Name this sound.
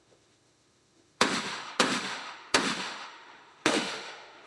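explosion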